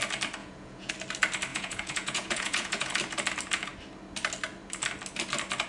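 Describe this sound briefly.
Typing on an NYK KM-09 mechanical keyboard with clicky Kailh Blue switches: dense runs of sharp key clicks, broken by a couple of short pauses.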